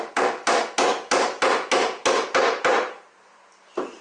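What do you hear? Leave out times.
Hammer blows against a wooden ceiling joist overhead as electrical cable is fastened to it.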